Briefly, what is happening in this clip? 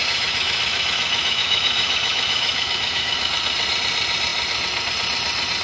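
Diamond Laser 3000XL glass bandsaw's diamond blade grinding through stained glass: a steady grinding hiss.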